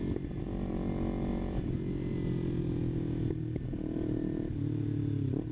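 Kawasaki Ninja 300 parallel-twin with a Yoshimura full exhaust, ridden at steady revs in a low gear, its note changing briefly about one and a half and three and a half seconds in, with wind rumble on the helmet microphone.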